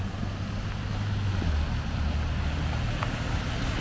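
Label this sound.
vehicle engine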